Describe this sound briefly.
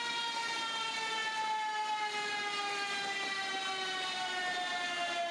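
Mitsubishi Pajero T2 rally car's drivetrain and tyres spinning on chassis-dynamometer rollers as they coast down: a whine that falls slowly and steadily in pitch.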